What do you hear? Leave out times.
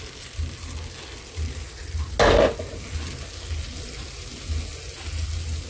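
Carrots, onions and tomato sizzling faintly in a frying pan.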